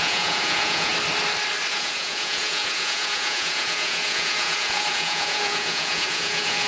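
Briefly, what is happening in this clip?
Large circular sawmill blade ripping lengthwise through a log on the moving carriage.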